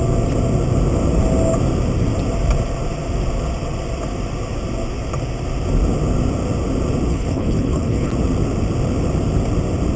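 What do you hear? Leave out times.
Steady engine and tyre road noise inside a car driving along a winding road, heavy in the low end.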